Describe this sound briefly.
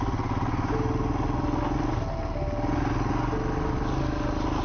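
Motorcycle engine running at low speed while the bike is ridden over rough, uneven ground.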